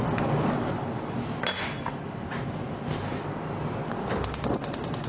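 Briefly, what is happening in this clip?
Annatto seeds and oil sizzling in a wok over the flame, a steady grainy hiss with a few small clicks and pops.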